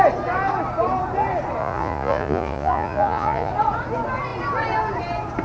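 Several voices talking and calling out at once, overlapping into a babble, over a steady low hum.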